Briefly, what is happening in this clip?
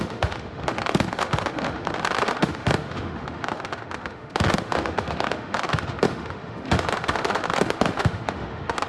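Aerial fireworks bursting in a dense barrage.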